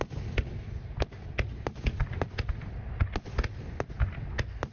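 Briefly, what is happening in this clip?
Aerial fireworks going off in a rapid barrage.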